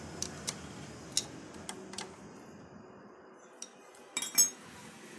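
Metal clinks of a tube box spanner and its tommy bar turning and seating the 8 mm bolts of a motorcycle's magneto cover: a few sharp separate clicks, with the loudest cluster near the end.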